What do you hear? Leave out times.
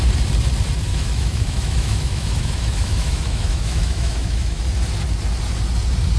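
Steady low rumble of a VW California campervan driving at speed on a rain-soaked road, heard from inside the cab, with a hiss from the wet road and the rain over it.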